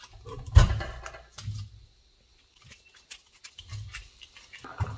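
Gloved hands handling the copper lead wires at an old loudspeaker's terminals: irregular rubbing, crinkling and small clicks. A sharper knock comes about a second in.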